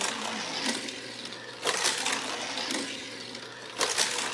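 Die-cast toy cars rolling and rattling along a plastic race track in three rushes, each starting with a sharp knock and fading away.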